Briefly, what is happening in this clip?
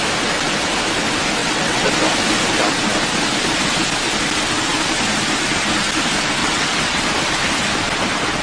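Falcon 9 first stage's nine Merlin 1D engines at liftoff: the steady roar of rocket exhaust. Its high hiss slowly fades as the rocket climbs away.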